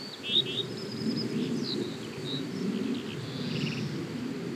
Aufgenommen an einem frühen, leicht windigem, sonnigem Sommerabend.
Eine Gruppe von quirligen kleinen Vögeln fliegt spielerisch und piepsend über das Kornfeld während der Klang eines hoch fliegenden Flugzeuges die Landschaft durchzieht.Der Wind bewegt leicht die Blätter der nahe liegenden Bäume und die Getreideköpfe. Die Klänge der Grillen kommen und gehen mit den Windbewegungen.
Recorded at an early mild windy, but sunny summer evening. Some vivid small birds playful fly across the field chirping, while the sound of a high flying plane crosses the landscape. The wind softly moves the leaves of some nearby trees and the ears of the wheat. The sounds of the crickets come and go with the wind waves.
4 August 2012, 18:30